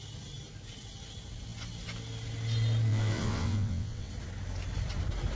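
A motor vehicle engine running: a low hum swells to its loudest about three seconds in and fades, followed by a deeper rumble that rises again near the end.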